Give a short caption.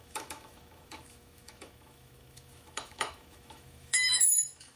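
Hand tools clicking and clinking against the front drum-brake adjuster of a 1970 Honda CT70 as it is set: scattered light clicks.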